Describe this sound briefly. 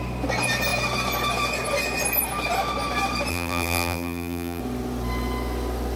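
Bobcat E27z mini excavator's diesel engine running.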